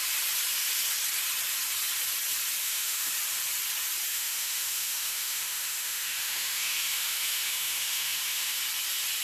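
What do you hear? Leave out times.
Marinated chicken tikka leg pieces sizzling steadily in hot oil on a grill pan over a high gas flame, seared hard on high heat to seal in their juices.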